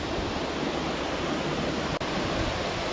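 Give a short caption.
Steady rush of a tall twin waterfall plunging into its pool, an even unbroken noise with no change in level.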